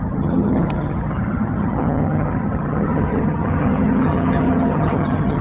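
Jet airliner flying over, a steady low rumble that slowly grows louder, with a short bird whistle about one and a half seconds in.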